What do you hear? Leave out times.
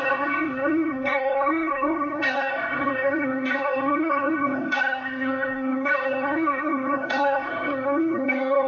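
A single large church bell, bell 1 of the tower, swinging alone for the pre-ringing. Its clapper strikes in an even rhythm, each stroke ringing on under the next.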